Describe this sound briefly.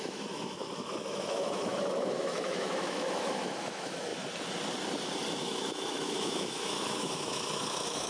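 A steady mechanical drone of a distant engine, swelling and fading slowly.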